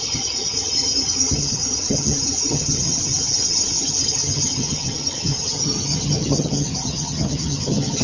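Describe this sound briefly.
Cylinder boring machine running with its boring bar inside a cylinder of a cast-iron engine block.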